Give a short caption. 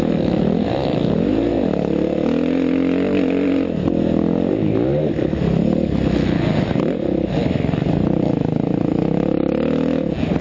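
KTM 350 XC-F's single-cylinder four-stroke dirt bike engine at race pace, its revs rising and falling continuously through throttle changes and gear shifts, heard from a helmet-mounted camera.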